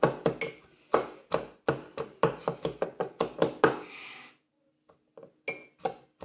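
Metal fork mashing apples in a ceramic mug, clinking sharply against the sides about four times a second, with a short pause about two thirds of the way through.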